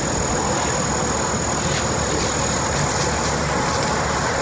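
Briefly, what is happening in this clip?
Insects trilling steadily on one high, unbroken tone, with a faint steady hum underneath.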